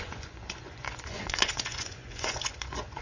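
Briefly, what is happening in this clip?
Paper crinkling and rustling in the hands as a white paper squishy is handled and unwrapped.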